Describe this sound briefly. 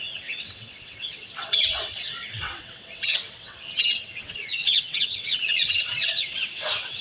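Rose-ringed parakeets chattering: a dense, unbroken stream of short high chirps and calls.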